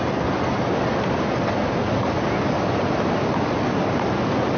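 Hooves of a herd of cattle and horses clopping on a wet paved road, scattered sharp clops every half second to a second, over a steady rushing hiss.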